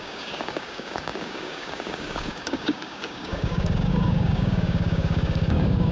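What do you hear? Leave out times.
Rain pattering steadily.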